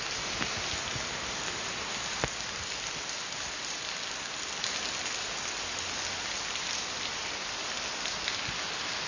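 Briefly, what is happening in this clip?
Steady rain falling on a wet street, with scattered drips.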